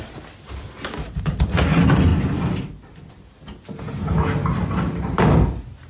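A wooden interior door being handled, with two longer shuffling sounds and then a single sharp knock about five and a half seconds in, the loudest moment.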